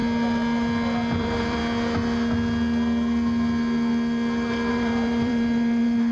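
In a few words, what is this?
guitar feedback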